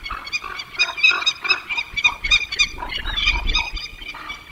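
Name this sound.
falcon chick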